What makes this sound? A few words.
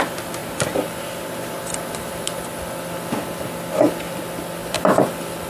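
tool handling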